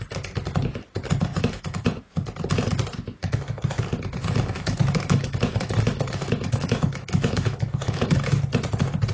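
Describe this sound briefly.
Fast touch-typing on a stock HHKB Hybrid Type S keyboard, its silenced Topre capacitive switches giving a dense, steady stream of muted keystrokes. The typing breaks off for a few brief pauses along the way.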